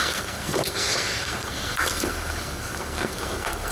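Pages of a large colouring book being turned by hand: a soft papery swish about a second in and a few light flaps and taps of the pages.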